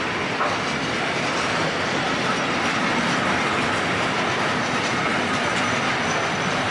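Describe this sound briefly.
Intermodal freight wagons loaded with lorry trailers rolling past.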